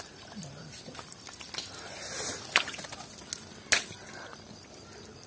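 Mud-coated stinging catfish (shing) squirming in a tub of mud slurry: soft wet squelching and slithering, with two sharp clicks about three and four seconds in.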